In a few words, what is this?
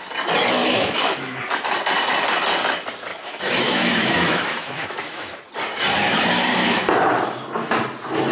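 drain snake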